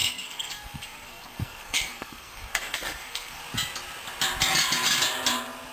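A metal well chain rattling and clinking as it is handled, in several short bursts with a longer stretch of rattling near the end.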